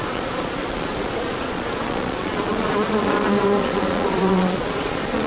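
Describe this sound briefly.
Honeybees buzzing at a hive entrance, a steady hum of workers landing and taking off.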